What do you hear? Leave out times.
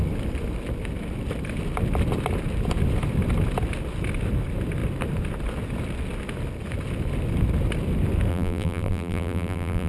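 Mountain bike ridden over a dry, stony dirt singletrack: a steady low rumble of wind on the microphone and tyres on dirt, with scattered sharp clicks and rattles from the bike over the rough ground.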